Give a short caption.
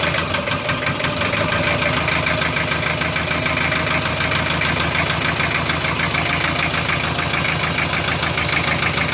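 Nissan 2.5-litre four-cylinder marine diesel idling steadily with a fast, even ticking, while air is being bled from its injector lines.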